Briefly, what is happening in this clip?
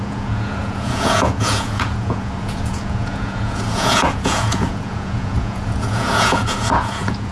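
Chef's knife slicing a peeled raw potato into thin slices on a wooden chopping board, the blade knocking on the board at irregular intervals.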